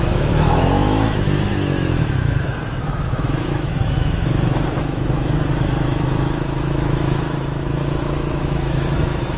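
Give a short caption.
Triumph Speed 400's 398 cc single-cylinder engine running while riding along.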